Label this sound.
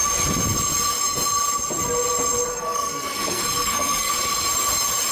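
train wheels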